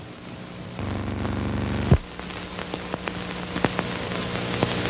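Background noise of an old off-air videotape recording with no programme sound. A faint hiss gives way about half a second in to a steady buzzing hum, and sharp clicks come near the middle and again near the end.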